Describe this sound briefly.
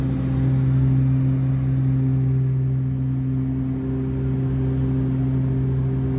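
The twin Pratt & Whitney PT6A turboprops of a Beechcraft King Air 200 heard from inside the cockpit: a steady, loud low propeller drone with fainter higher hums above it that swell and fade.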